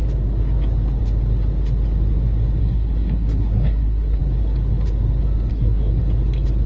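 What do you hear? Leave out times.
Steady low rumble of a car running while parked, heard inside the cabin, with a few faint clicks.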